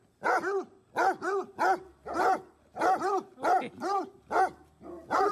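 Basset hounds barking in a steady run of short barks, about two a second, each bark rising and falling in pitch.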